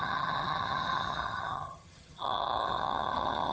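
A man breathing lightly and slowly close to the microphone, in two long breaths; the second begins about two seconds in.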